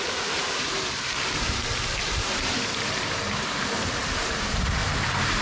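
Pressure washer (water blaster) spraying a jet of water onto a tractor's mud-caked loader bucket: a steady hiss of spray, with a faint steady hum underneath.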